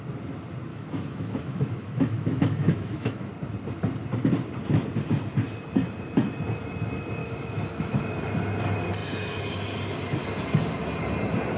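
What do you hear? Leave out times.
Container freight train passing close by on the next track, its wheels clattering steadily over the rail joints.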